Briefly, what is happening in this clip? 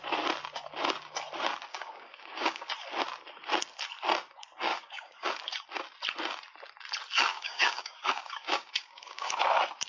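Ice chunks coated in matcha tea powder crunching between the teeth, bitten off in big bites and chewed.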